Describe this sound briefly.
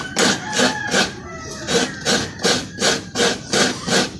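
A coconut half being scraped by hand against the blade of a coconut grater (kudkuran), shredding the white meat.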